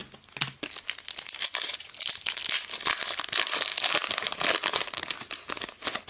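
Shiny foil wrapper of a baseball card pack crinkling as it is torn open and the cards are slid out: a dense, rapid crackling rustle that starts about half a second in and dies away near the end.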